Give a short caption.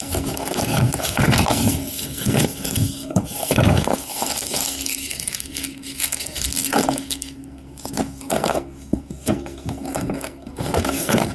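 Clear plastic packaging tray and box being handled.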